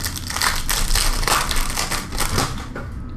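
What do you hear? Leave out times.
Upper Deck hockey card packs being torn open, their wrappers crinkling, with irregular sharp rustles and crackles as packs, cards and boxes are handled.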